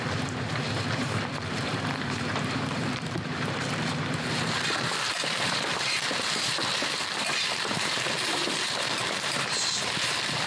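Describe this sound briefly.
Steady heavy rain, with marinated pork offal sizzling in a frying pan over a wood fire.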